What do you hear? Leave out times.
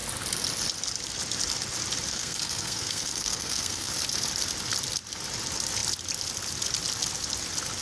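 Waterfall spray falling on wet rocks and shallow water running over pebbles: a steady, dense hiss of drops and splashing water.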